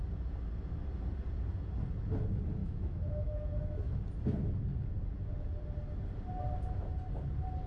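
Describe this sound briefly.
Narrow-gauge electric commuter train running along the track, heard from inside the car: a steady low rumble of wheels and running gear.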